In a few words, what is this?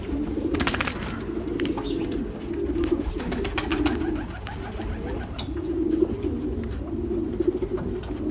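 pigeon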